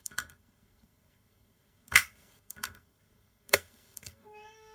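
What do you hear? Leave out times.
Solenoid-driven toys playing a MIDI sequence.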